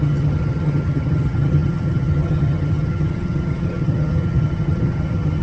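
Cabin noise inside a Boeing 777-200ER taxiing at low power: a steady low rumble with a thin, steady whine over it. The level holds even, with no spool-up for takeoff.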